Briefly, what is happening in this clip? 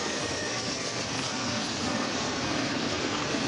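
BNSF double-stack container freight train passing close by at speed.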